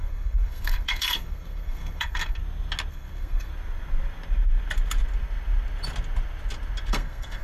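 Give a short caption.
Steel tow chains and grab hooks clinking and rattling in short bursts as they are handled and hooked onto a truck's frame.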